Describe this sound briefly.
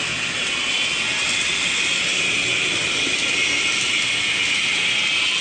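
N-gauge model train running on the layout's track.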